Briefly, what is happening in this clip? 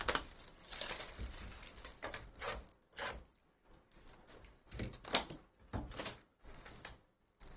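A 2023 Bowman's Best hobby box of trading cards being opened by hand.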